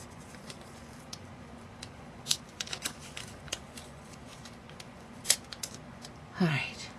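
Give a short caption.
Scattered light clicks and crinkles of a thin paper sticker being pressed, peeled and smoothed down by fingertips on a paper journal page, the sticker clinging to the fingers.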